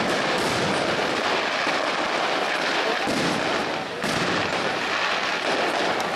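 Aerial fireworks display: a dense, continuous run of bangs and crackling from bursting shells. There is a brief lull about three and a half seconds in, then a sharp bang.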